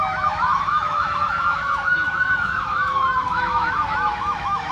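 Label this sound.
siren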